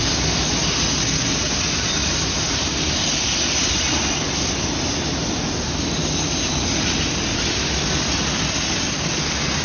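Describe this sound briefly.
Freight train's autorack cars rolling past on a curve: a steady rumble and clatter of wheels on rail, with high, thin wheel squeal from the curve.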